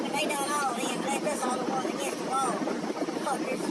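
Speech only: a man talking steadily over a constant low hum.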